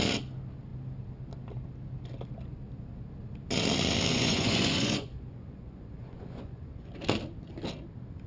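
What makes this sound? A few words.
toy car motor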